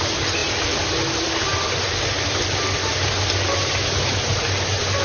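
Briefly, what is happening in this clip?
Potatoes frying in hot oil in a pan: a steady sizzle, with a few faint clicks.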